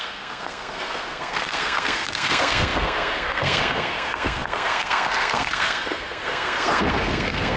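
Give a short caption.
Ice hockey warmup sounds: a run of sharp cracks from pucks being shot and struck by sticks.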